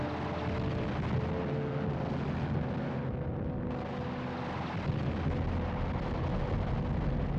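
Steady, loud rumble of heavy engine noise, dense and unbroken, with faint held tones underneath.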